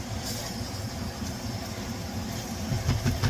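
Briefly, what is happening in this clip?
A spatula stirring and scraping vegetables in a simmering stir-fry pan over a steady low hum.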